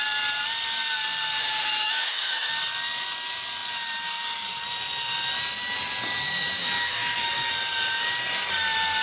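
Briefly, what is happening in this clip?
FABMAX pipe cutting and beveling machine running continuously, its rotating head's tool bits machining a bevel into a steel pipe end. A steady motor whine with slight wavers in pitch sits over a bright hiss of metal cutting.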